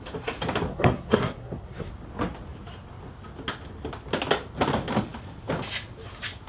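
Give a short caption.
Plastic front bumper cover of a 2016 Mustang GT being worked off its mounting pins and clips by hand.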